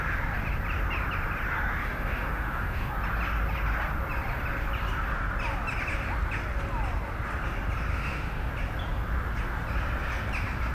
City Park, Yambol, Bulgaria - flock of crows
recording a flock of crows as they approach one of their favorite sleeping spot.
29 July 2014